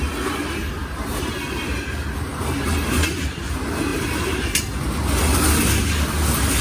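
Loaded aggregate hopper cars rolling past, a steady rumble of steel wheels on rail, with one sharp click a little past halfway.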